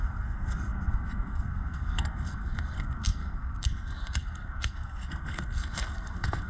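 Rock pick tapping on stone: four sharp clicks about half a second apart in the middle, among lighter taps, over a steady low rumble.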